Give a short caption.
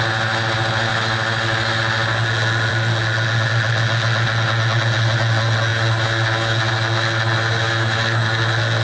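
A CNC 2417 engraver's 775 DC spindle motor running steadily at about 6000 rpm while a carbide ball-nose end mill engraves anodized aluminium. It makes a constant low hum with steady higher tones above it.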